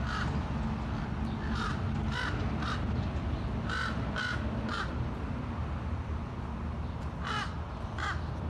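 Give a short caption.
A bird calling from the tree: short calls in groups of two or three, about a dozen in all.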